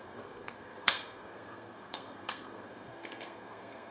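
A spoon cracking the shell of a boiled egg: one sharp crack about a second in, then a few lighter taps and clicks of shell.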